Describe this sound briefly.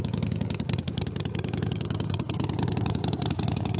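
A 2010 Harley-Davidson Sportster 1200 Nightster's air-cooled 1200 cc V-twin idling steadily just after being started. It runs loud through its black slash-cut dual exhaust pipes.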